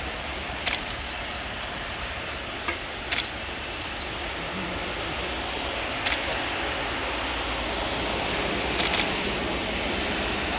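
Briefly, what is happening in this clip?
Airbus A380's four Rolls-Royce Trent 900 jet engines running at taxi power.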